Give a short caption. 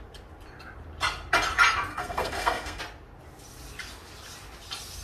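Dishes and cutlery clinking and clattering.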